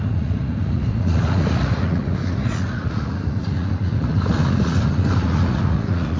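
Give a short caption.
Double-stack intermodal well cars rolling past: a steady heavy rumble of steel wheels on rail.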